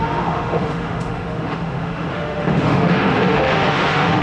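Rumble of a tall smokestack coming down in a demolition. The rumble grows louder about two and a half seconds in, as the stack reaches the ground.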